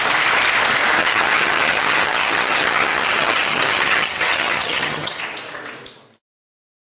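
Audience applauding, fading out and cutting off near the end.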